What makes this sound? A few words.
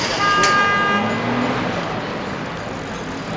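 vehicle horn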